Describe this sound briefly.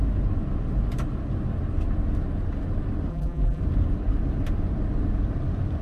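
Car driving along a winding road, a steady low engine and tyre rumble.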